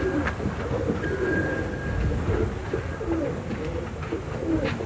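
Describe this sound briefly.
Pigeons cooing, several calls overlapping continuously.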